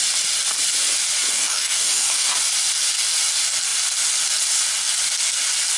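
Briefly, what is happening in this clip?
Lamb sizzling as it fries on a grill plate: a steady hiss.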